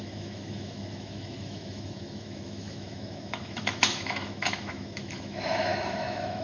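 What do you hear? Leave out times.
Soda water poured from a plastic bottle into a glass and fizzing, over a steady low hum.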